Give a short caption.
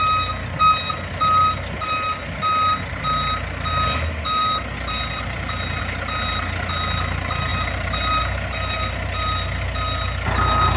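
Vehicle back-up alarm beeping in a steady repeating pulse over the low rumble of a running truck engine.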